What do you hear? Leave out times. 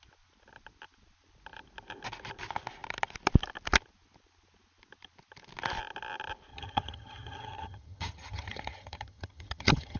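Scraping, rubbing and clicking handling noise on a pole-held action camera.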